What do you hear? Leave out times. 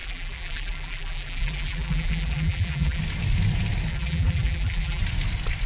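Heavy thunderstorm rain falling steadily, a dense even hiss.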